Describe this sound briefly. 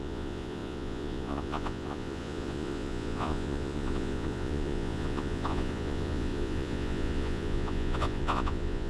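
Wind on the microphone and the sea at the shore: a steady low rumble, with a few faint short clicks.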